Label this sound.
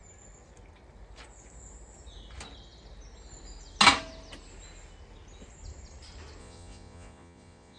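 knife scraping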